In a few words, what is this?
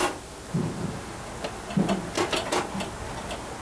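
metal hardware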